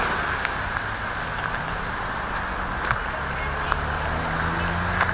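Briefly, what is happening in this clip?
Road traffic: vehicles passing one after another.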